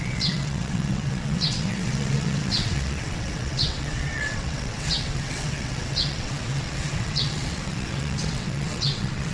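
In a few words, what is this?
chirp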